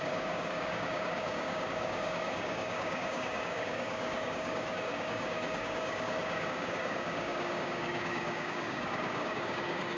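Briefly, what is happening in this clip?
Soudronic FBB 5600 automatic can body welder running.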